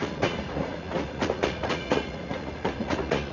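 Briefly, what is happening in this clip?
Freight train wagons, covered hoppers and open cars, rolling past with their wheels clacking over the rail joints in a continuous run of sharp knocks over a steady rumble and rattle.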